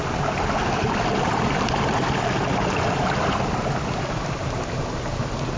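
Water running beneath the ice of a frozen waterfall: a steady, even rush of water noise.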